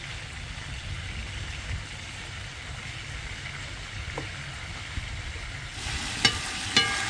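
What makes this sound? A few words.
frying food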